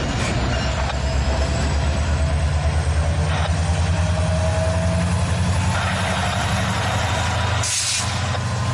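BRC GP23ECO diesel locomotive's engine running as it moves past with cars in tow, a low, steadily pulsing note with a faint whine rising slowly above it. A short burst of air hiss comes about seven and a half seconds in.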